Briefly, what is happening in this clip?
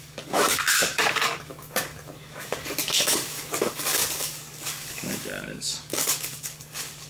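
Hands handling a cardboard trading-card box and tearing open a silver foil card pack: irregular crinkling, scraping and tapping as the wrapper is opened and the stack of cards is set down on the table. A steady low hum runs underneath.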